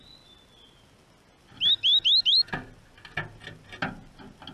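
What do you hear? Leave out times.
Double-collared seedeater (coleiro) singing: four loud bursts of rapid, high chirping notes spread through, with softer chirps between. Many light clicks and taps of a bird hopping about on the cage's wooden perches fill the gaps.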